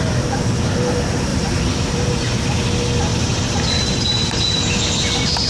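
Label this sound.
ambience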